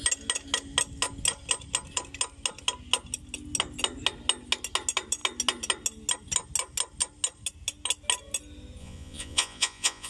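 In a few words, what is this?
machine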